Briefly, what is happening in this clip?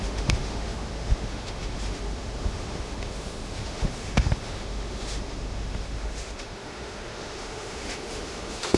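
Outdoor creek-side ambience: a steady low rumble of wind on the microphone, with scattered light clicks and rustles.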